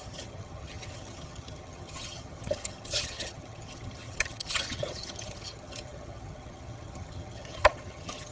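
Blue icy slime, slightly sticky, being stretched and squeezed by hand: faint squishing and crackling in short spells, with one sharp click about seven and a half seconds in.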